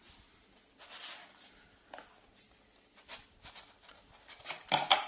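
A small cardboard gift box being handled one-handed while its paper sleeve is slid off: faint scrapes, rustles and a few light taps, with a louder burst of scuffing about four and a half seconds in.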